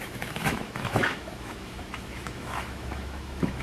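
Stretchy fabric saddle cover rustling as it is pulled off a saddle, in a few soft swishes.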